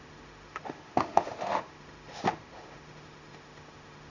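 Small cardboard toy box handled and turned in the hands: a handful of clicks and scrapes of fingers on the box, bunched between about one and two and a half seconds in.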